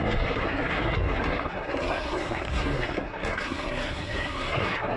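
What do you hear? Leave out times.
Fast river water rushing around a wading angler, with wind buffeting the microphone in uneven gusts.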